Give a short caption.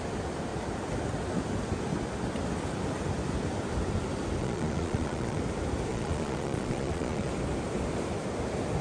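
Fast mountain river rushing steadily over rapids, a continuous whitewater noise.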